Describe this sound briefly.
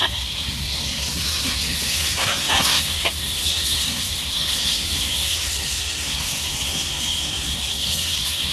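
Double-deck Amtrak Superliner passenger cars rolling slowly past on the rails, with a steady low rumble of wheels on track.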